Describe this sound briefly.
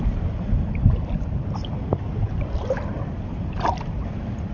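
Feet wading through shallow seawater.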